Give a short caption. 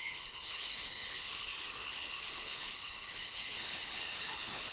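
Train cars rolling past with their steel wheels squealing against the rails in several high, steady tones, over the continuous rumble of the passing train.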